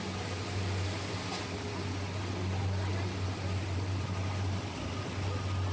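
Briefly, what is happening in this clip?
Cruise boat's engine running steadily, a constant low hum under an even rushing hiss of water and air.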